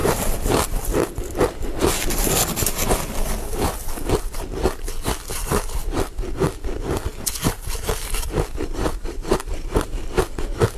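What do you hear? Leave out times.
Close-up crunching and chewing of mouthfuls of purple crushed ice, a dense run of crackly crunches, with a metal spoon scooping into the ice in a plastic tub.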